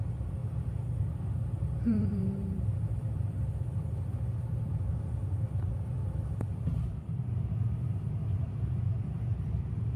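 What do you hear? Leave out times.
Steady low rumble of a home's air conditioning running.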